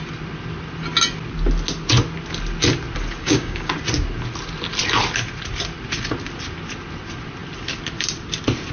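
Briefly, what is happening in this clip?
Green glitter slime with foam beads being kneaded, pressed and stretched by hand on a wooden tabletop: a steady run of sticky clicks and crackles.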